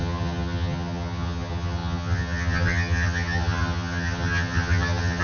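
Birds chirping in the background, a run of short high calls through the middle of the stretch, over a steady low hum and rumble.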